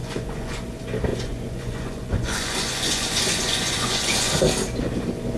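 Kitchen sink faucet running for about two seconds as hands are rinsed under it, with a sharp knock just before it shuts off about four and a half seconds in.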